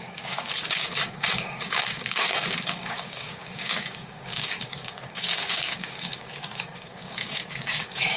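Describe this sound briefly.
Plastic-film-covered diamond painting canvas crinkling and crackling as it is folded, rolled up and handled in its plastic wrapping, in irregular bursts.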